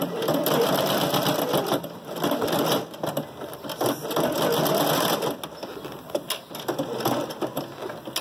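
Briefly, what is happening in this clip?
Electric domestic sewing machine stitching a seam through cotton fabric, its needle going at a fast, even rate.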